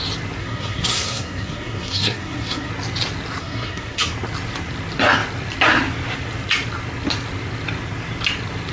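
Close-up wet mouth sounds of eating spicy noodles: slurping, chewing and lip smacks, heard as scattered short clicks and squishes about once a second, the loudest a little past halfway.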